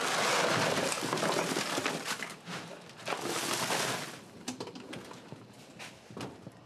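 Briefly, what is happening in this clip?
A shovel scraping across a tiled floor and scooping piled household trash.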